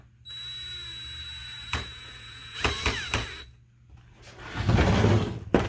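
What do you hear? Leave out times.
A 3D-printed plastic hive body being handled and tipped down flat onto an OSB workbench.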